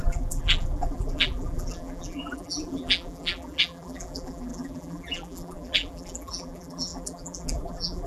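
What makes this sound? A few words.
bird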